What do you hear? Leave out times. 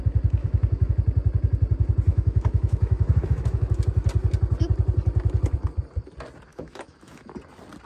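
Small motorcycle with a side-car cart running along a dirt road, its engine a steady, rapid exhaust beat.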